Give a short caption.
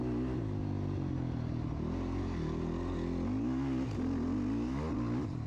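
Yamaha YFZ450 ATV's single-cylinder four-stroke engine being ridden hard, revving up and down over and over as the throttle opens and closes, with short drops in pitch where the throttle is chopped.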